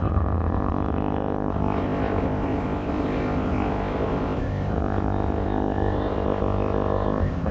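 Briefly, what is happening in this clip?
Yamaha XT660R's 660cc single-cylinder four-stroke engine, fitted with an Akrapovič titanium exhaust, pulling under load while riding.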